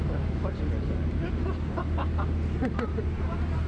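A car engine idling close by, a steady low rumble, with people talking in the background.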